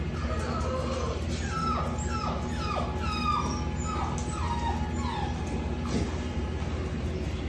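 Five-week-old yellow Labrador puppies whimpering: a run of about eight short whines, each falling in pitch, starting about one and a half seconds in and lasting a few seconds, over a steady low hum.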